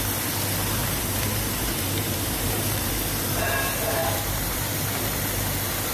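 Pakoda pieces of batter-coated green cashew nuts sizzling steadily as they deep-fry in hot oil, a continuous bubbling hiss.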